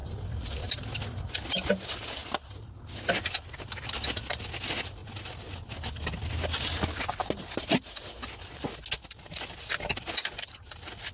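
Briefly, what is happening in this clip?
Irregular scraping and small metal clicks of hand tools prying at a seized rear lower ball joint on a BMW E60 suspension arm.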